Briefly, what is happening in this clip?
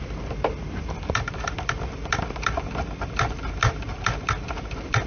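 Screwdriver driving a screw into the metal chassis of a Sony SL-C9 Betamax VCR: a string of small, irregularly spaced clicks and ticks.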